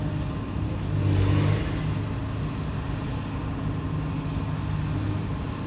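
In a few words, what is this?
diesel engine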